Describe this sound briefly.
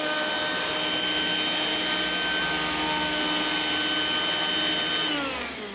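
Vacuum cleaner running at full speed: a steady whine over rushing air.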